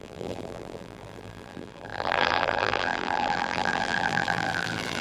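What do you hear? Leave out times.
Twin-engine jet airliner passing low overhead on its takeoff climb.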